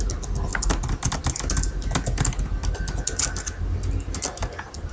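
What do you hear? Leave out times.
Computer keyboard being typed on: an irregular run of quick key clicks as a sentence is typed, over a steady low hum.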